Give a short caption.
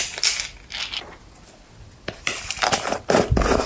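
Small plastic containers handled and clicked, with pearl beads shaken out of a plastic container into a tray of slime.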